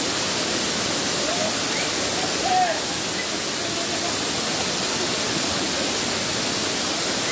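Waterfall pouring over a rock slab into a pool: a steady rush of water.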